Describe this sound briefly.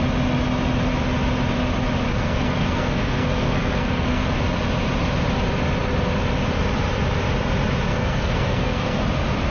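Claas Tucano combine harvester running close by as it harvests barley: a loud, steady drone of engine and threshing machinery.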